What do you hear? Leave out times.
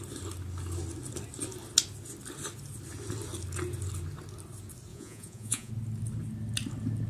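A person chewing takeout food, faint.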